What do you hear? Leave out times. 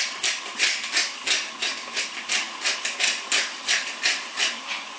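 Hand-twisted spice grinder cracking seasoning into a cooking pot.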